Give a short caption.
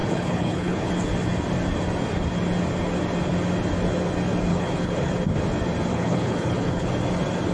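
Heavy-duty vertical lathe running while turning a large metal ring: a loud, steady machine drone with a constant low hum and no letup.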